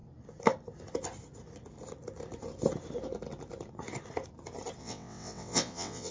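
Hands opening a small cardboard shipping box: scattered clicks, scrapes and rustles of cardboard and packaging, with a sharper click about half a second in and a quick run of them near the end.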